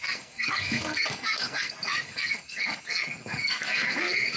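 A crowd of farmed ducks quacking and calling: many short, overlapping calls, with a few short knocks and rustles of handling mixed in.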